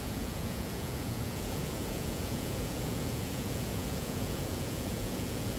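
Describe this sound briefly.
River water rushing over rocks: a loud, steady, unbroken noise.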